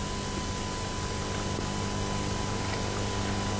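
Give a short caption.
A steady background hum with a thin high whine.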